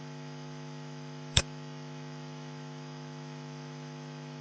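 Steady electrical hum, a stack of low tones, with one sharp mouse click about one and a half seconds in.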